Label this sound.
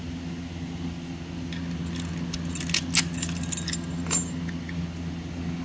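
keys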